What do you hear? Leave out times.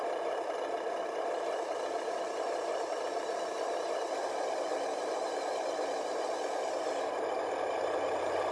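Remote-control dump truck running with a steady mechanical drone and rattle as its hydraulic ram tips the gravel-laden bed.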